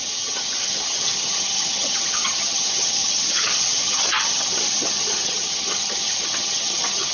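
Squid tentacles sizzling on a tabletop electric grill plate: a steady hiss, with two short louder sounds about halfway through.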